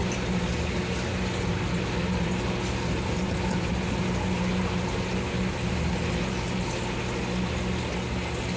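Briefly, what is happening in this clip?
Aquarium water and filtration running: a steady wash of trickling, bubbling water over a constant low electrical hum from the pump.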